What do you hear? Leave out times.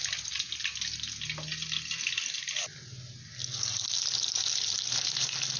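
Masala-coated fish frying in hot oil in a shallow steel pan.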